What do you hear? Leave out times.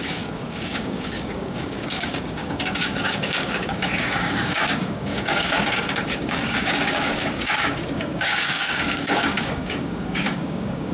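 Sticks and charcoal being poked and shifted inside a steel drum grill, with irregular scraping, knocking and clattering.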